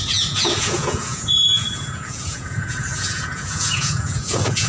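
Birds calling: a quick run of short, falling high chirps at the start, one sharp squawk about one and a half seconds in, then fainter chirps and squawks.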